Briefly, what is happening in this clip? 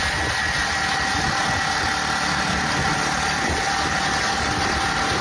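Wind and road noise from riding in a moving vehicle, a rumbling rush that swells and falls.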